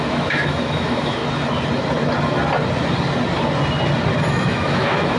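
A few faint clicks of metal parts as a scooter's greased kick-start pinion and spring are worked into the engine casing by hand, over a steady low machine hum.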